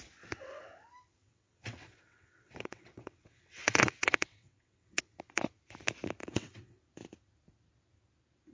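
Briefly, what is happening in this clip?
Scattered knocks, clicks and rustles from a handheld phone camera being carried and handled.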